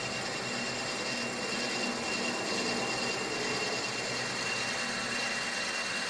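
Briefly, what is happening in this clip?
Bridgeport milling machine spindle running as a twist drill bores a drain cock hole into a steam locomotive cylinder casting: a steady machine sound with a thin whine.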